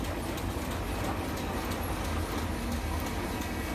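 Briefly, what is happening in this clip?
Steel tracks of vintage crawler tractors clanking steadily as they roll past, over a low, constant engine rumble.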